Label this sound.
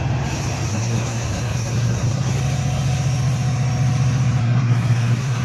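diesel locomotive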